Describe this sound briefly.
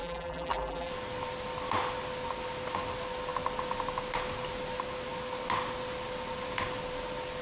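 Scissors cutting a gasket sheet: scattered sharp snips and clicks of the blades.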